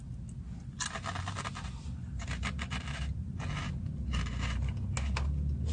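Close-up crunching of a Calbee baked shrimp chip being chewed, in short irregular crackly bursts, over a low steady rumble.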